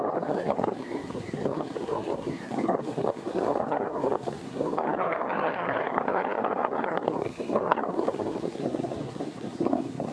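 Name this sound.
wind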